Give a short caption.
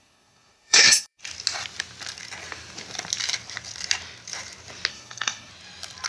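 A steel spoon scrapes and clanks against a stainless steel pot and plate in a string of sharp strokes as cooked rice is served.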